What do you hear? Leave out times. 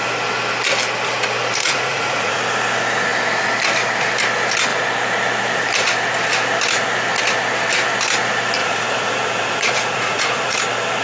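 Kodak Carousel slide projector running, its cooling fan giving a steady hum, while the slide-change mechanism clicks again and again as slides are stepped through from the remote, the clicks coming at uneven intervals and sometimes in quick pairs.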